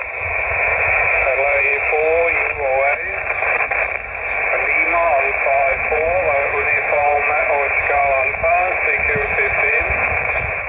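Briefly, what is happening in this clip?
Weak single-sideband voice from a distant amateur station coming out of a Xiegu X5105 transceiver's speaker on the 15-metre band, thin and narrow-sounding under a steady hiss of band noise.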